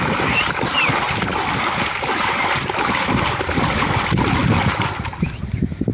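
Shallow muddy water splashing and sloshing as hands churn and grope through it for fish, with irregular slaps and swishes; the splashing dies down near the end.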